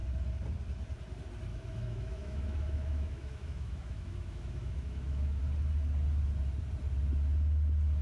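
Small boat's outboard motor running steadily under way, with a heavy low rumble that grows louder in the second half.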